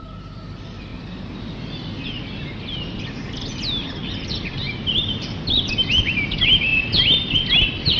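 Songbirds chirping outdoors: many short, quick chirps that start faintly and grow denser and louder from about two seconds in, over a low background hiss.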